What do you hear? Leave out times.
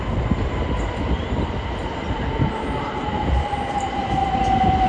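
c2c Class 357 Electrostar electric multiple unit pulling into a station as it slows to stop. A low rumble of wheels on rail sits under a whine that falls slowly in pitch as the train brakes.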